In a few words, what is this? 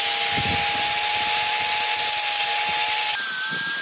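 power tool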